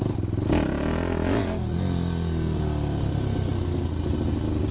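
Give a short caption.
A Grom-clone mini motorcycle's small single-cylinder engine running under a rider, its pitch rising and falling again and again as it speeds up and slows down.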